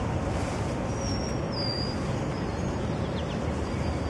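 A bird's thin, high whistled call about a second in, lasting under a second, over steady outdoor background noise, with a fainter call near the end.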